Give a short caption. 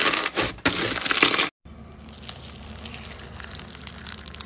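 Slime squished and kneaded by hands. First come separate sharp pops from air pockets in clear slime.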